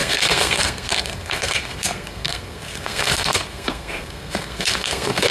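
Plastic snack packaging crinkling as it is handled, in several short spells of rustling.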